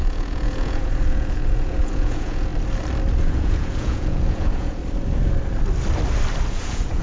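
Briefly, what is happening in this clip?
Heavy wind noise buffeting the microphone on a small boat at sea.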